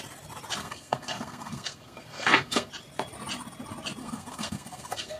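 Wax crayon rubbing back and forth on thick paper in quick, faint scratchy strokes as a dense layer of colour is laid down. There is a single louder scrape or knock near two and a half seconds in.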